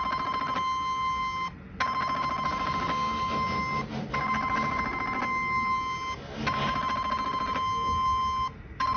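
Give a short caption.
Portable 7D HIFU machine beeping a steady high tone while its handpiece fires each line of shots.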